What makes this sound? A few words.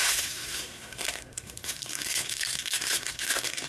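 card pack wrapper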